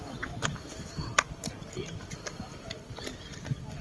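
Footsteps on stone steps as people climb: irregular light taps and scuffs of shoes on stone, with faint voices in the background.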